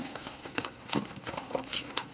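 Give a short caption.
A box cutter slicing through packing tape on a cardboard shipping box, with the tape and flaps being pulled apart by hand: an irregular run of scratchy crackles and sharp clicks.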